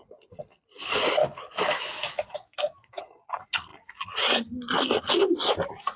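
A person eating fish curry and rice by hand close to the microphone: irregular chewing and smacking mouth noises, with two longer noisy stretches about a second in.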